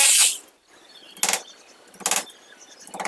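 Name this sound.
hammer drill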